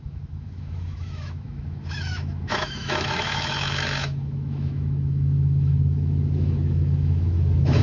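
A motor or engine running steadily with a low hum, growing louder. A little over two seconds in there is a loud hiss lasting about a second and a half.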